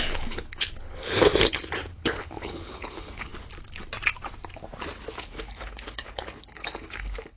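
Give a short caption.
A person eating close to the microphone: steady chewing and biting with crunchy, wet mouth clicks, broken by a few louder bites.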